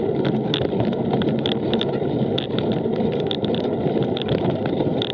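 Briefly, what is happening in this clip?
Cyclocross bike being ridden over rough ground: a steady rumbling noise with frequent small clicks and rattles from the bike, and wind on the microphone.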